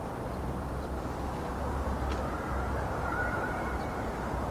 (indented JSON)
{
  "title": "Lithuania, Utena, mike pointed to the town...",
  "date": "2011-03-31 11:40:00",
  "description": "just stood on the highest place amongst the pine trees and pointed recorder to the town across the park",
  "latitude": "55.50",
  "longitude": "25.60",
  "altitude": "108",
  "timezone": "Europe/Vilnius"
}